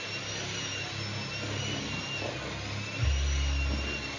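Electric hand mixer running, its motor whine wavering up and down in pitch as the beaters work the mixture in the bowl. A louder deep rumble comes in for about a second, a little past two and a half seconds in.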